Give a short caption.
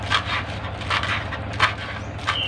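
Kitchen knife chopping fresh papaya leaves on a wooden cutting board: a run of quick, irregular chops, the blade knocking through the leaves into the wood.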